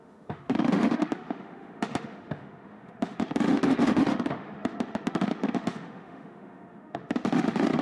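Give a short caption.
Fireworks display.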